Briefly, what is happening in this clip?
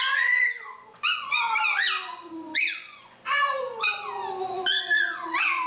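Small dog howling over and over.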